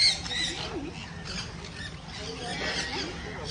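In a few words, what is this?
conure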